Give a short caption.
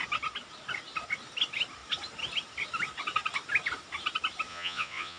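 Olive-winged bulbuls calling.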